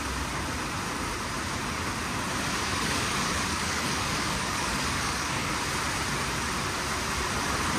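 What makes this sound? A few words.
car wash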